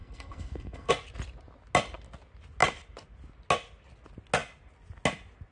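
Sharp blows of a hand tool on wood, seven in a row at a steady pace a little under one a second.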